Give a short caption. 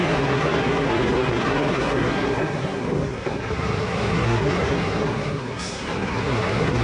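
Diesel engine of a Mack McNeilus front-load garbage truck held at raised revs to drive the hydraulics, with a steady whine over the engine noise.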